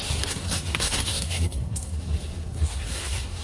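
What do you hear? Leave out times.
Dry hay rustling and scraping as it is shaken from a plastic scoop into a ceramic bowl, with light clinks. The sound comes in two longer spells of rustling.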